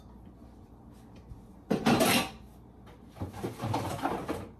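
Kitchen handling clatter: a loud clatter about two seconds in, then a longer stretch of knocking and rummaging about a second later.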